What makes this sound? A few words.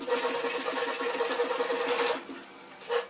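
file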